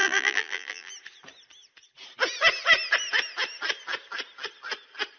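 Laughter in quick, high-pitched pulses, in two bouts: one fading away over the first two seconds, then a louder one starting about two and a half seconds in.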